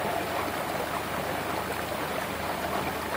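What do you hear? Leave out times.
Shallow rocky stream running steadily, water spilling and trickling between boulders.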